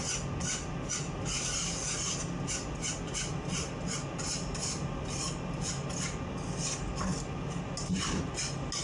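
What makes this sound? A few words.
whisk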